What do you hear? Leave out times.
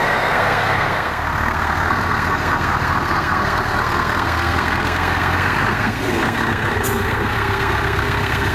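Scania 164 L 480 tractor unit's V8 diesel engine running as the truck drives past, the engine note shifting up and down in steps.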